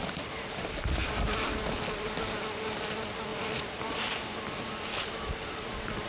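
A wombat digging in dry soil: claws scratching and loose dirt flung back in short, scattered sprays. A flying insect buzzes steadily through most of it.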